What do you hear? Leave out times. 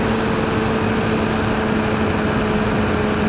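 Engine and propeller of a small propeller-driven aircraft, heard from a camera on board: a steady drone over rushing wind noise.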